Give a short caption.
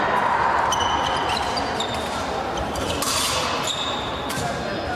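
Épée fencers' feet stamping and lunging on a piste over a wooden floor, with repeated thuds and knocks and occasional short high blade rings, over background voices echoing in a large hall.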